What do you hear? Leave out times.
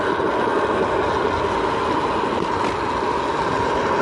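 A small rail vehicle running along the track: steel wheels rolling on the rails in a steady, even noise.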